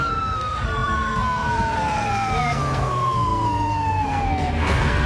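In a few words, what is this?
police siren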